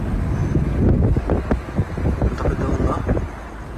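Road and engine noise of a moving car, with wind buffeting the microphone in uneven low gusts, heaviest in the middle.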